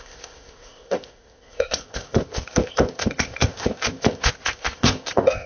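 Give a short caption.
Wooden pestle pounding deep-fried fish with chili and garlic in a metal bowl.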